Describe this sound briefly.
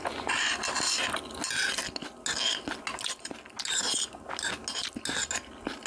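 Close-up crunching and chewing of shredded cabbage and noodles in chili sauce, with a metal fork scraping and clinking against a glazed bowl.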